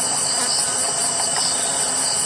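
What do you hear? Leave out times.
Chorus of crickets and other insects singing.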